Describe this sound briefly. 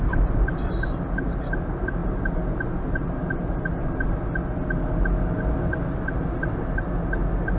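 Car cabin noise: a steady low road and engine rumble.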